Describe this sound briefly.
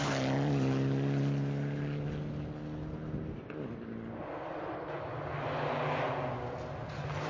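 Rally cars driven hard on a gravel stage, one after another: engines revving high and dropping back, the engine pitch repeatedly climbing and falling as each car accelerates and lifts through the corners.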